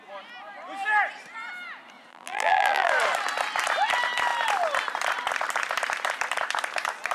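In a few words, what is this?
crowd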